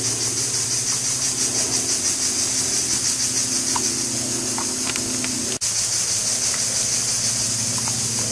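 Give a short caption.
Steady high-pitched buzzing of forest insects, pulsing very rapidly, over a low steady hum.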